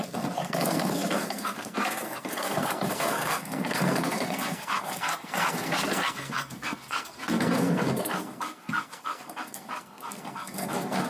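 English bull terrier panting rapidly, with a couple of sharp knocks, one about halfway through and one at the end.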